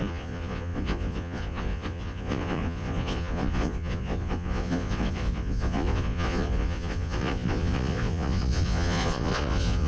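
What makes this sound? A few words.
rain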